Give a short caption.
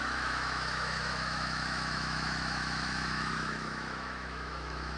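Westinghouse WGen7500 portable gasoline generator running steadily under load, powering the house through a transfer switch.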